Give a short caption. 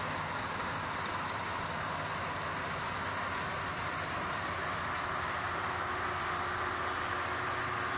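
Agriunion cab rice combine harvester at work, its engine and machinery running steadily with a constant loud mechanical noise.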